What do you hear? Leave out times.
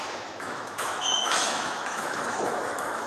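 Table tennis ball being struck back and forth in a rally: a string of sharp clicks as the ball hits the bats and the table.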